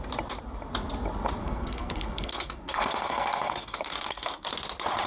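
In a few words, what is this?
airsoft rifle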